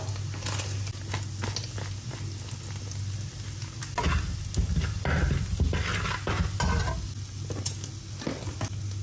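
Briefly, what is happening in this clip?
Steel spoon clinking and scraping in a steel pan of hot oil.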